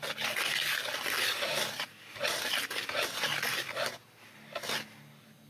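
Hands mixing dry bath-bomb powder (cream of tartar, SLSA and cornstarch) in a bowl: uneven rustling scrapes and rubs, dying down near the end.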